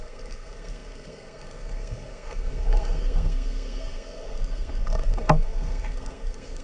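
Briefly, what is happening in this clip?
Underwater sound heard through a camera housing.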